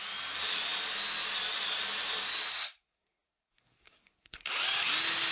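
Cordless drill boring holes into a wooden frame for threaded inserts. The motor spins up to a steady whine and stops sharply about two and a half seconds in; after a short silence and a click, it starts on the next hole near the end.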